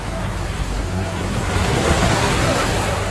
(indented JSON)
{
  "title": "富岡港, Taitung City - nearby fishing port",
  "date": "2014-09-06 09:11:00",
  "description": "Sound of the waves, At the seaside, In the nearby fishing port, The yacht's whistle, Fighter flying through\nZoom H6 XY +Rode NT4",
  "latitude": "22.79",
  "longitude": "121.19",
  "altitude": "4",
  "timezone": "Asia/Taipei"
}